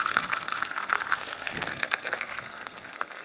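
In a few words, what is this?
pouring liquid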